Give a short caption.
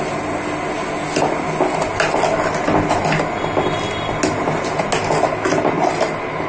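Plastic spoon stirring sugar into heating milk in a stainless steel saucepan, with irregular light clinks and scrapes against the pan.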